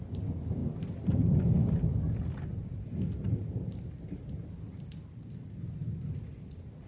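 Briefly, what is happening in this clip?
Thunder rumbling over falling rain.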